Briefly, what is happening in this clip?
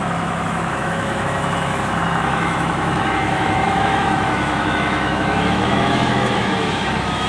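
LAV-25 light armored vehicle's Detroit Diesel two-stroke V6 diesel engine running steadily as the vehicle drives off the beach into the water.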